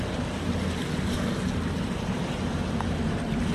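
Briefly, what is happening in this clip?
Small sea waves washing against shore rocks, mixed with a steady low rumble of wind on the phone's microphone.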